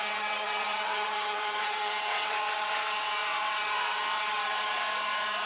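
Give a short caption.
Parade vehicles sounding off.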